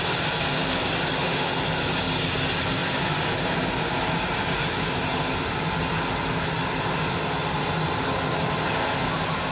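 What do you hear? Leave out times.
Boeing 777-200ER's twin jet engines running steadily: an even rushing noise with a steady whine.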